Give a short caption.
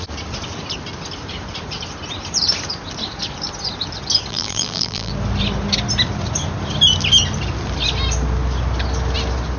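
Small cage birds in an aviary chirping and twittering: many short, high chirps and trills, with scattered sharp clicks.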